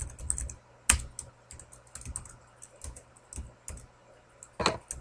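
Typing on a computer keyboard: irregular runs of quick keystrokes, with a few louder, heavier key strikes at the start, about a second in and near the end.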